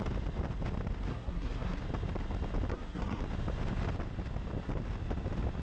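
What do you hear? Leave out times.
Steady wind rush over the microphone of a motorcycle riding at freeway speed, with the 2016 Honda CB500X's engine and tyre noise running underneath.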